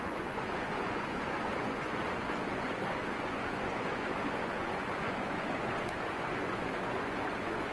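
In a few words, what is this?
stream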